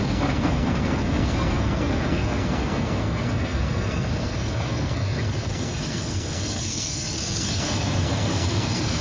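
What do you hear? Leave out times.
Double-stack intermodal freight train's well cars rolling past: a steady rumble of steel wheels on rail.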